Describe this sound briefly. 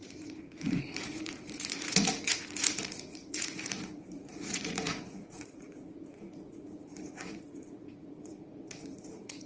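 A string of white ball fairy lights being handled and untangled: the small globes and wire clicking and rustling against each other and the tabletop in scattered little clicks. A steady low hum runs underneath.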